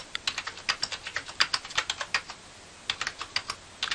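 Computer keyboard being typed on, a quick, irregular run of faint key clicks as two-digit numbers are entered cell after cell, each followed by Enter.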